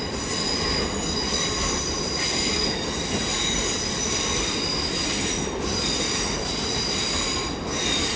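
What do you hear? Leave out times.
Electric multiple unit rolling slowly over curved pointwork, its wheels squealing in high, shifting tones over a low rumble of wheels on rail.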